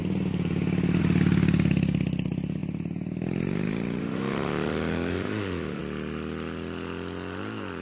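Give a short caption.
Motorcycle engine revving.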